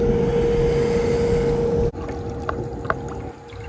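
Steady hum of the boat's electric trolling motor over a low rumble, dropping sharply in level about two seconds in. A single sharp knock about three seconds in.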